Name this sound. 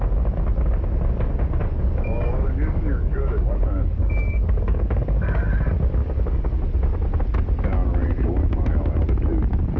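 rocket engine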